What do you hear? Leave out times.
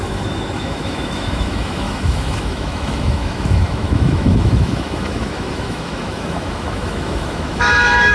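Road traffic at a city intersection: cars and scooters going by.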